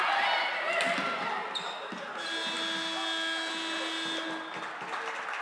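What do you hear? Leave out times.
Floorball play in a large sports hall: players' shouts over the clack of the plastic ball and sticks on the floor.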